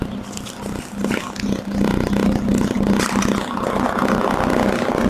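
Hands turning over an opened plastic cordless drill battery pack, giving small irregular clicks, scrapes and rattles, busier from about one and a half seconds in, over a steady low hum.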